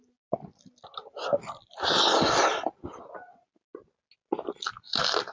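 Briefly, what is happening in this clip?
Close-miked chewing of a handful of rice, kidney beans and smoked pork.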